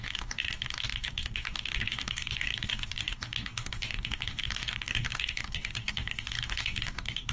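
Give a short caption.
Continuous fast typing on a Jacky Bear 65 mechanical keyboard fitted with Krytox 205g0-lubed Alpaca linear switches, a full polycarbonate plate and CRP R4 keycaps. It makes a dense, steady stream of key clacks.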